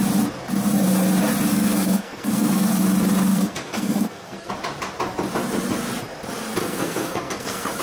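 Electric angle grinder with an abrasive disc buffing the rubber of a car tyre sidewall, preparing it for a cut repair. The motor's steady whine cuts in and out in several bursts in the first half, then gives way to a rougher, uneven rasp of the disc on rubber.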